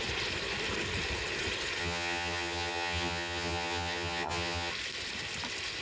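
Steady faint hiss, like distant sizzling, with one short high squeak about four and a half seconds in.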